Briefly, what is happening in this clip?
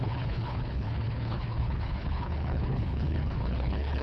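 Engine and road noise of a moving vehicle heard from on board: a loud, steady low rumble that holds an even pace.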